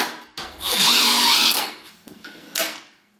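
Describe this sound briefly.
HiKOKI cordless driver running in a series of short bursts, driving screws through a steel gate hinge into a wooden bed leg.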